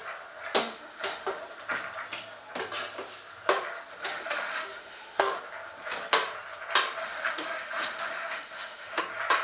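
A long wooden spoon stirring spaghetti in an aluminium pot, knocking and scraping against the pot's sides in repeated, irregular clacks.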